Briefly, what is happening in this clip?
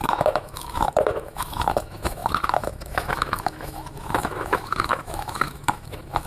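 A person biting off and chewing pieces of broken clay pottery shards: a continuous run of sharp, crackling crunches.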